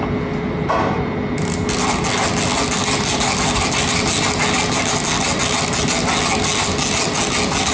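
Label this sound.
ratchet driver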